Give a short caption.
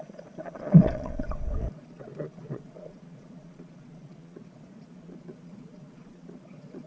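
Muffled underwater sound picked up by an action camera held below the surface: water moving and gurgling, with scattered knocks and a few louder rushing bursts.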